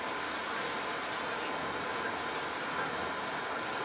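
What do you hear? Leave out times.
Automatic croissant dough sheeting line running: the rollers and conveyors give a steady mechanical noise with a faint constant whine.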